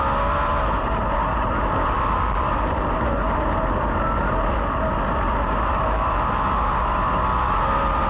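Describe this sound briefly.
410 sprint car's V8 engine heard from the cockpit, revs rising and falling continuously as the car is driven hard around a dirt oval.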